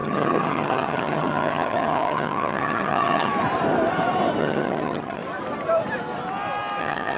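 Many overlapping voices of ultimate frisbee players and sideline teammates shouting and calling out across an open field, none of it clear speech, with one brief louder shout near the end.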